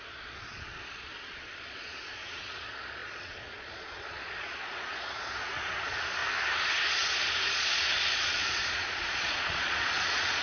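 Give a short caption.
The twin Pratt & Whitney Canada PW119B turboprop engines of a Dornier 328-110 run as it taxis onto the runway.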